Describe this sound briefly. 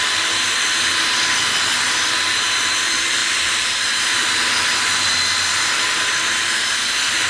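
Power drill spinning a rotary nylon-bristle scrub brush over foamed cloth seat upholstery: a steady motor whine with the hiss of bristles on the fabric.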